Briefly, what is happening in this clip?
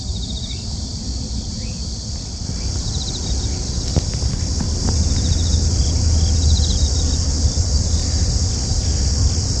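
Steady high-pitched insect chorus.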